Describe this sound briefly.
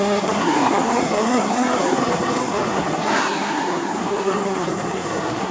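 Steady city street traffic noise, with two heavy vehicles passing by, one after the other.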